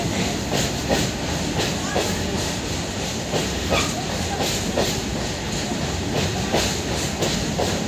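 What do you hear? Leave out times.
Goods train of empty BFNS flat wagons rolling along the track: a steady rumble with many wheel clicks over the rail joints.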